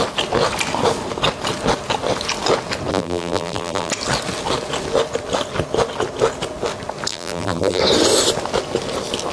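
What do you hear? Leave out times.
Close-miked eating sounds from a spicy-sauced beef marrow bone: sucking the marrow out of the bone.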